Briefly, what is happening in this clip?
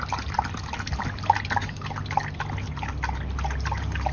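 Dogs lapping milk from a plastic bowl.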